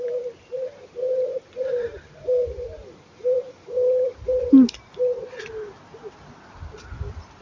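A pigeon cooing, a repeated phrase of soft low notes that fades out about five and a half seconds in. A single sharp click about four and a half seconds in.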